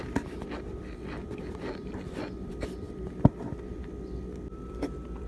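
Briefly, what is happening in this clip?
Crunching and chewing of chalky Argo starch chunks.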